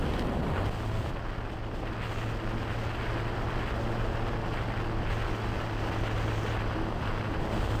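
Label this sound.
model airplane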